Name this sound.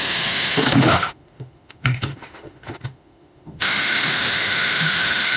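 toy car motor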